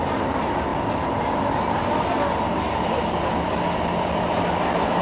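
Cabin noise of a Singapore MRT train running: a loud, steady rush and rumble of wheels on rail, with a low steady hum coming in about halfway.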